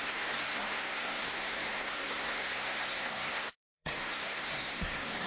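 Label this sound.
rain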